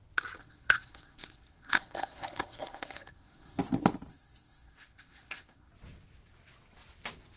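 Painting supplies being handled beside the paint tile: a scatter of light clicks, taps and crinkles, with a louder cluster of knocks about four seconds in.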